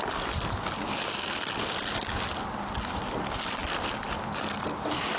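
Rustling and crinkling as small items are rummaged through by hand, in several uneven bursts, with a few light clicks near the start.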